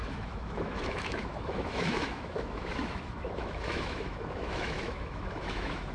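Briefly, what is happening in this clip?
Steady rush of wind and moving river water.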